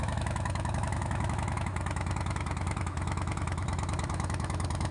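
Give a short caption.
2009 Harley-Davidson Dyna Street Bob's 96-cubic-inch Twin Cam V-twin idling steadily through its Vance & Hines aftermarket exhaust.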